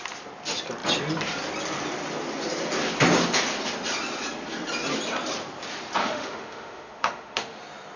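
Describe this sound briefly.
Elevator doors and fittings clunking and clicking.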